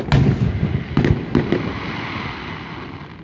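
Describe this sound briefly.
Aerial fireworks shells bursting.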